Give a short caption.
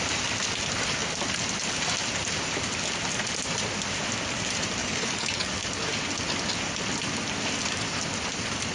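A heavy downpour of rain mixed with hail falling on a flooded street and lawn.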